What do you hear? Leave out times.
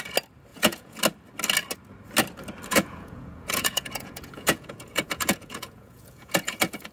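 Plastic clicking and clacking from a toy side-loader garbage truck's lift arm being worked by hand to raise and lower a toy bin.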